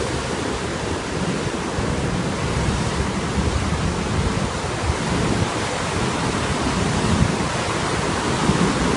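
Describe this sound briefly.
Heavy shorebreak surf: a steady noise of waves breaking and foaming whitewater washing up the sand, swelling and easing slightly as the waves come in.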